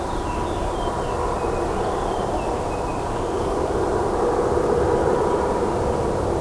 Glorieta, NM, so called USA - Glorieta morn